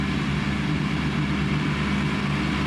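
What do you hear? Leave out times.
International Harvester tractor engine running steadily under load.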